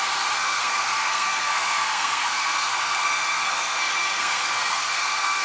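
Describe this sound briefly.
Hair dryer blowing steadily, drying a freshly brushed ink wash.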